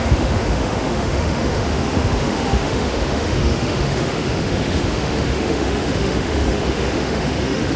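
Steady rushing of a river's flowing water, an even noise with no breaks.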